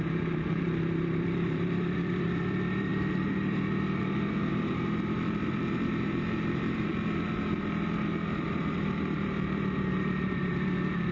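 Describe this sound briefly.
Sport motorcycle engine running hard at track speed, heard from the bike's own onboard camera.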